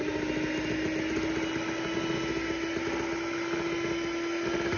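Electric hand mixer running at a steady pitch, its beaters whisking melted butter into a foamy egg-and-sugar cake batter in a glass bowl.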